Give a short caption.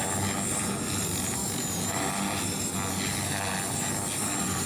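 Radio-controlled model helicopters flying, a steady high whine with a rotor buzz.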